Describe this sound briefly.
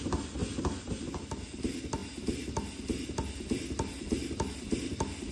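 Stuart model beam engine running: a steady mechanical clatter from its beam, linkage and crank.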